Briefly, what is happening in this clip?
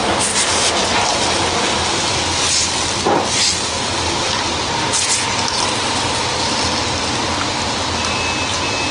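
Steel skewers and a metal whisk clinking and scraping against a stainless steel tray of red pepper paste marinade, with a few sharp clinks spread through, over a steady rushing kitchen noise.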